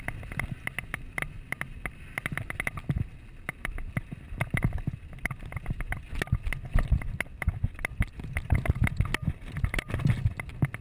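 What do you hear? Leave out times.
Downhill mountain bike rattling down a rough gravel and dirt trail, picked up by an action camera worn by the rider: a constant patter of small clicks and knocks, with heavier thumps over bumps.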